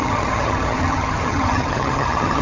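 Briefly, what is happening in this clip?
Motorcycle engine running steadily while riding, its pitch shifting a little now and then, under a constant rush of wind and road noise.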